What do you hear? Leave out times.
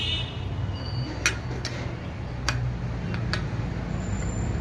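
Light metallic clicks and taps of bolts and hand tools on an engine's camshaft cover as its bolts are put in, scattered.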